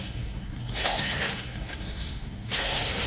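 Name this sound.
RC crawler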